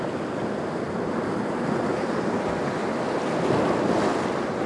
Rue Arlette Davids, Wissant, France - Wissant (Pas-de-Calais - côte d'Opale)
Wissant (Pas-de-Calais - côte d'Opale)
Belle journée ensoleillée
C'est marée descendante. La mer joue encore entre les rochers et les galets
ZOOM F3 + Neumann KM 184